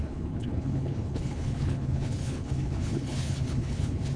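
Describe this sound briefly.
Steady low rumble of a car idling, heard from inside the cabin.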